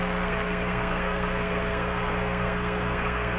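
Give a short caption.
Steady electrical hum with hiss and several unchanging tones, starting abruptly: the noise of an audio channel that carries no sound, as the rover television feed had no audio.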